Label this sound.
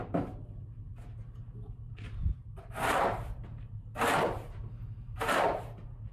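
snow shovel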